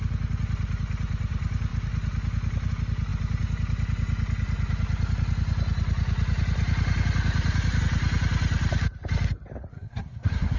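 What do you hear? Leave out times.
Triumph Thruxton 1200's 1200 cc parallel-twin engine idling with a steady pulsing beat.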